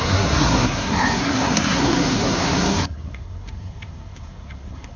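Street traffic noise with a vehicle going by. About three seconds in it cuts to the quiet inside a moving car, where a car's turn-signal indicator ticks softly at about two to three ticks a second.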